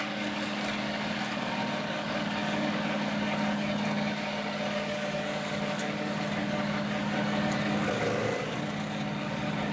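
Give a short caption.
Two-cylinder 954 cc diesel engine of a 22 hp mini crawler tractor running steadily under load, driving a Zanon TML 115 flail mower through tall grass and brush.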